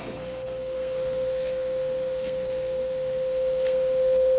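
A 512 Hz tuning fork (a C) ringing one faint, steady pure tone over a resonance tube standing in water. The tone swells louder about three and a half seconds in as the tube's air column is brought toward the length that resonates with the fork.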